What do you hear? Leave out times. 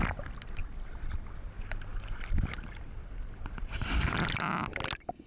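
Underwater sound through a dive camera.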